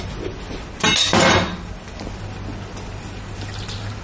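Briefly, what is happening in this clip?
Kitchen knife cutting a lemon on a hard counter.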